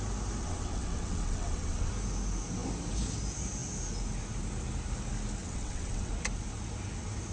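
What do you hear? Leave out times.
A car engine running at idle as the car creeps along in slow traffic: a steady low rumble, with indistinct voices around it.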